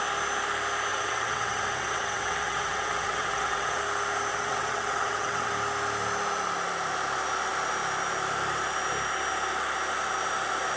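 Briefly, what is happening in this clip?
Electric dual-action car polisher with a microfiber cutting pad running on a tail light lens.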